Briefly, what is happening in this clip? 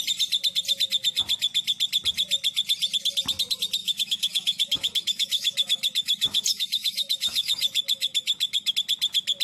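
Lovebird singing a long 'ngekek'.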